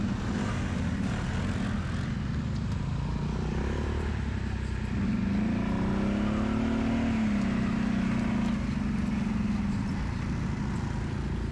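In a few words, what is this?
ATV engine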